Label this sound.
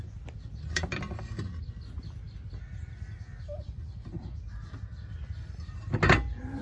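cow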